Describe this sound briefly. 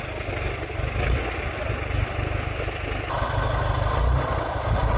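A tractor engine running under a heavy low rumble, with a few sharp knocks.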